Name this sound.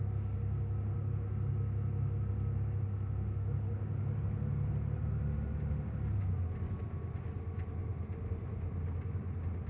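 coach engine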